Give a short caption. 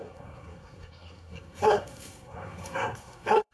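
Dogs barking over and over.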